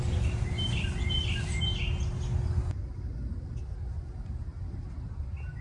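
Outdoor backyard ambience: a small bird gives three short high chirps about a second in, over a low rumble and a faint steady hum that fade about halfway.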